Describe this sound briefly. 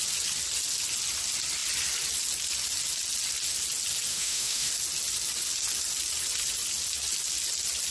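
Steady rain from a rain storm: an even hiss of falling rain with many tiny drop ticks, holding one level.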